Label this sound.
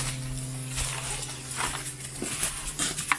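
footsteps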